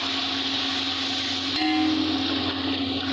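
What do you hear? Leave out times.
Stock (yakhni) bubbling and sizzling with oil and spices in a large aluminium pot on a gas burner: a loud, steady hiss with a low steady hum underneath.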